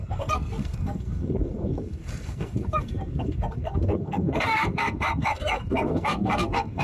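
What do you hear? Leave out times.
Chickens clucking and squawking, with a rooster crowing.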